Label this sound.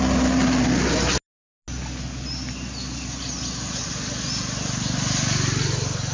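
vehicle engine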